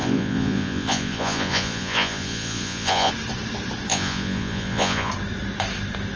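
Pump oil can clicking as its lever is worked, about ten sharp clicks at uneven intervals, squirting oil onto engine crankshaft main bearings.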